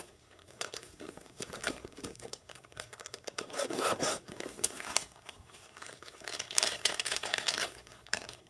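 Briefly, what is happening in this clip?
Small plastic containers being handled and decorations poured into a glass bowl.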